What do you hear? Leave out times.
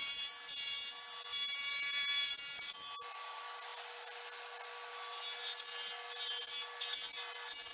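Table saw running with a steady blade whine while it cuts a half-inch rabbet along the back edge of plywood panels.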